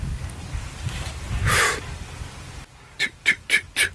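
Three or four sharp knocks in quick succession near the end, about a quarter second apart, heard as footsteps. They sit over an amplified, rumbling background with a short hiss about one and a half seconds in.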